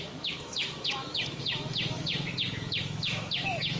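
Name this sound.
chirping animal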